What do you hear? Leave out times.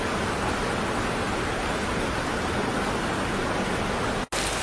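Steady rain falling.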